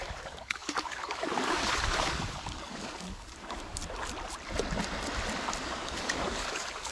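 Small waves washing and lapping at the shoreline, swelling about one and a half seconds in, with a run of quick sharp clicks and scrapes from a knife working on a hogfish being cleaned in the shallows.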